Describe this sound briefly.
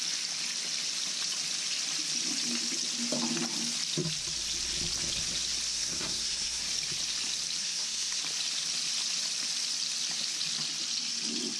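Battered chicken pieces deep-frying in a pan of oil: a steady, even sizzle of bubbling oil.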